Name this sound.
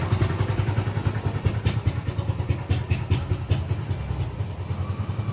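vehicle engine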